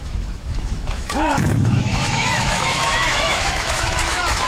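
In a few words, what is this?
softball bat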